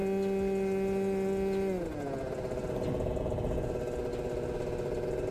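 Piaggio Zip SP two-stroke scooter engine running under way with a steady note, then falling in pitch about two seconds in and settling into a lower, wavering note.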